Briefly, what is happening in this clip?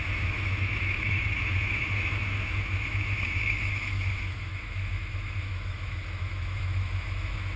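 Motorcycle riding at road speed: a steady low engine hum under rushing wind noise.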